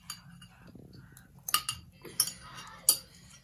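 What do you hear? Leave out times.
Metal spoons clinking and scraping against bowls and a plate as rice is eaten, with several sharp clinks spread through.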